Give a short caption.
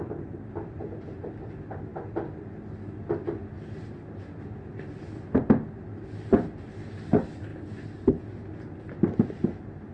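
A series of irregular sharp knocks and clicks over a steady low background noise.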